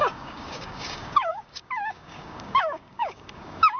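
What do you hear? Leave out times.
Pug giving a string of about eight high yips and whining barks, each sliding down in pitch.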